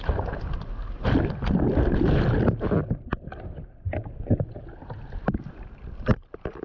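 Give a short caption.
Broken surf rushing and splashing around a stand-up paddleboard and a camera close to the water, with many sharp splashes and knocks, over a low rumble of strong wind on the microphone.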